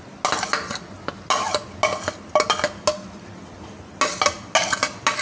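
A metal spoon scraping and clinking against a plate and bowl, in four short bursts of quick strokes, as ground fried onion is scraped off into whipped yogurt.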